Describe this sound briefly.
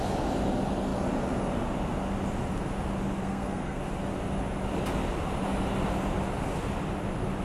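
Inside a moving R142 subway car: steady rumble of the wheels on the rails with a constant low hum.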